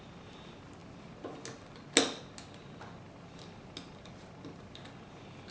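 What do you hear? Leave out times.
Plastic Lego bricks being handled and pressed together, giving scattered sharp clicks.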